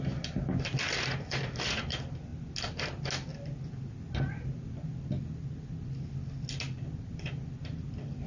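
Irregular small clicks and taps of a pointed weeding tool against a glass mason jar as glitter vinyl lettering is pressed down, busiest in the first few seconds.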